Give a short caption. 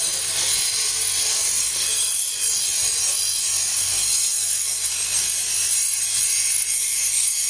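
Kukri machete blade held against the spinning wheel of a Craftsman variable-speed bench grinder, a steady hissing grind of steel on the abrasive over the motor's hum.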